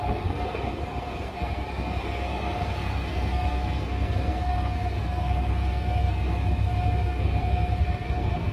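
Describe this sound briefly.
Blue-and-grey locomotive-hauled passenger coaches rolling past, their wheels running on the rails with a low rumble and a steady whine through most of the passing.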